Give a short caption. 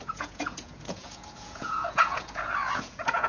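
Chickens clucking in short, repeated notes.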